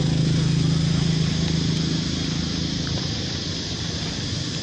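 A steady low engine hum, loudest at the start and fading away over the first few seconds.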